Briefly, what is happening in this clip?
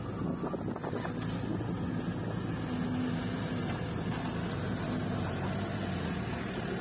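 Diesel engine of a fully loaded light dump truck running steadily under load as the truck pulls away across soft dirt.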